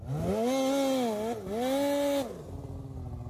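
Lynx snowmobile with a 146-inch track revving hard while stuck in deep snow: the engine climbs from idle, holds high with a short dip in the middle, and drops back to idle about two and a half seconds in. A rushing hiss rides along with the revs.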